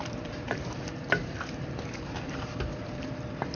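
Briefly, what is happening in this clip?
Wooden spoon stirring a thick okra soup in an enamelled pot, with a few sharp knocks of the spoon against the pot and soft simmering over a steady low hum.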